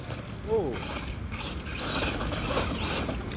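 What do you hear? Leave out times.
Brushless-powered Redcat Volcano EPX RC truck driving hard over gravel and dirt: tyres scrabbling and stones scattering in bursts.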